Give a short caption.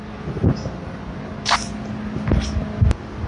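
A few soft, irregular thumps, the footsteps of someone walking on a concrete floor.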